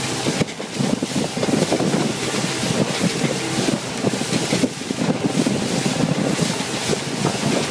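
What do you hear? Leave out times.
Motorboat running at speed.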